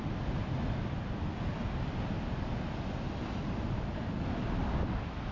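Surf breaking against the foot of a sea cliff, mixed with wind buffeting the microphone: a steady, deep rushing noise with no breaks.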